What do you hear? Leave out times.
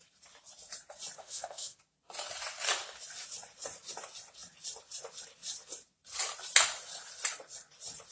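Hand wire whisk beating a flour-and-sugar batter in a steel bowl: rhythmic scraping and ticking of the wires against the bowl, in several short stretches broken by abrupt silences.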